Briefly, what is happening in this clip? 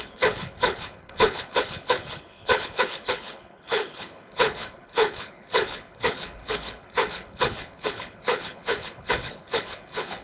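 A light-up toy blown at the mouth: a few long notes that each fall steeply in pitch.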